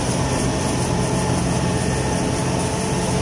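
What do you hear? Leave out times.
Kubota rice combine harvester's diesel engine running steadily, heard from on board the machine as it moves through a waterlogged paddy.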